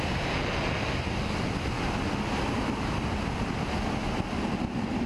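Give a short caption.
Steady wind rush on the microphone and the rumble of studded tyres on ice and packed snow, with the Audi 90 quattro's 2.8-litre 12-valve V6 audible underneath, its note rising and falling as the car drives the course.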